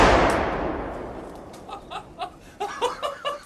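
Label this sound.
exploding target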